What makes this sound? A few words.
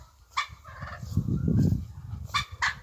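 poultry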